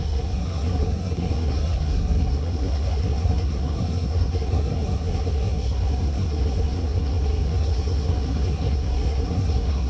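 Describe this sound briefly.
The 1972 Winnebago Brave motorhome's engine running steadily, heard from inside the cab as a constant low rumble.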